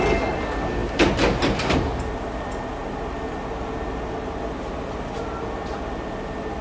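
Sliding doors of a Hankyu 5300-series train shutting: a knock right at the start, then a cluster of thuds about a second in. After that, the stationary train's steady hum.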